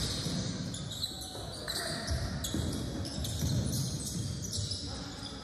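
Basketball game in a gym: a ball bouncing on the hardwood and sneakers squeaking in short high-pitched chirps, with indistinct voices echoing in the hall.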